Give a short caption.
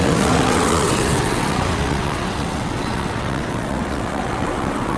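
Downtown street traffic: motor vehicles passing with engines running over a steady road rumble.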